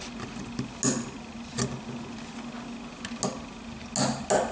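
Small metal parts of a Smith & Wesson 22 Victory pistol's trigger group, the trigger bar and magazine disconnector, clicking and tapping against the frame as they are pressed into place by hand. About five sharp clicks, the last two close together near the end.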